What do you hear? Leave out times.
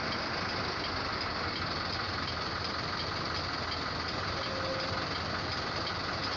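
Steady outdoor background noise at a harbour waterfront: an even hiss with no distinct events, and a few faint brief tones.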